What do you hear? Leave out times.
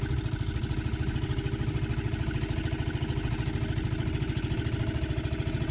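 Small single-cylinder-style engine of a wooden outrigger fishing boat running steadily while trolling at speed.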